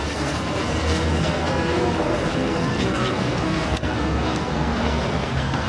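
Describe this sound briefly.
Outdoor street ambience: a steady low rumble throughout, with faint, indistinct voices in the background.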